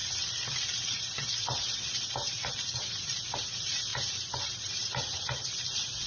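Chopped onion and garlic sautéing in a little oil in a nonstick wok: a steady sizzle, stirred with a wooden spatula that taps and scrapes against the pan about once a second, irregularly.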